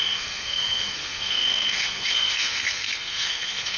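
Crickets chirping in a high, steady trill that breaks off and resumes every second or so, with a few short rattling clicks between about two and three and a half seconds in.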